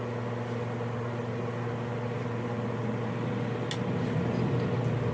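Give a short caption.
A steady low electrical hum, with two faint light ticks from the stick touching the chocolate-dipped cookies as white dots are dabbed on.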